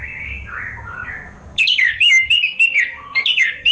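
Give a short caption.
Orange-headed thrush singing: loud, varied phrases of sweeping whistles and rapid notes, with softer, lower warbling between them. A faint low hum runs underneath.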